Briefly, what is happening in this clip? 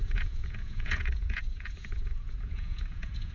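E-mountain bike ridden over a rough trail: a steady low rumble of wind on the microphone.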